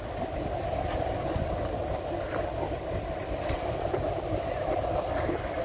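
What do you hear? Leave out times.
Steady drone of a large passenger ferry passing close by, with wind rumbling on the microphone.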